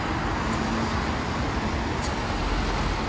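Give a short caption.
Steady city street noise: a low rumble of road traffic.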